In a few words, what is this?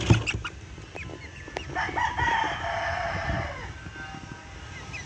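rooster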